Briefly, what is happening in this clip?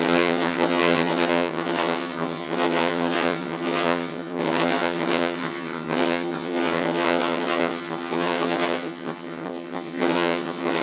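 A 42-shot, 1.2-inch 1.4G fireworks cake firing in a fast, dense volley, shot after shot too close together to count, with the sharp reports of shells launching and breaking.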